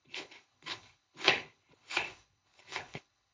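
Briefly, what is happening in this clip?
Kitchen knife slicing a peeled onion on a cutting board.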